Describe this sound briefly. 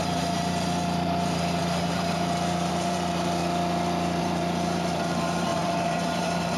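Toro Dingo compact utility loader's engine running steadily while it drives a Harley power box rake, whose spinning roller churns and levels loose gravel.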